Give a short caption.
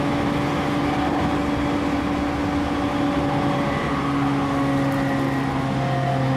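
JR E231 series electric multiple unit standing at the platform, its onboard equipment giving a steady electrical hum with a few droning tones.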